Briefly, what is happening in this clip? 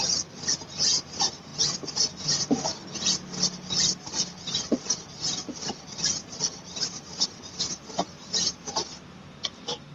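Steel golok (machete) blade being sharpened on a whetstone.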